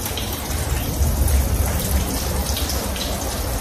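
Fish frying in hot oil in a pan, a faint steady sizzle, with a low hum underneath.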